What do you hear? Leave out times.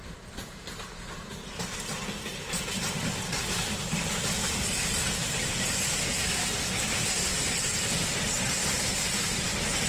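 Freight train rolling past.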